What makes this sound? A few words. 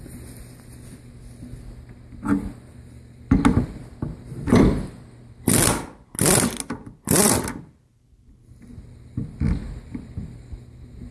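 tool work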